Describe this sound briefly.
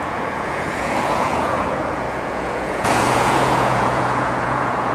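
Street traffic: cars driving past, their engine and tyre noise swelling and fading.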